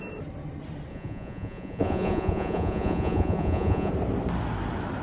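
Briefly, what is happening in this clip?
Steady rumble and clatter of a train, heard from a station escalator.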